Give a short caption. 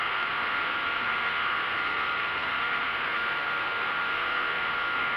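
RC model airplane's motor and propeller, heard up close from the onboard camera: a loud, steady whine over rushing air.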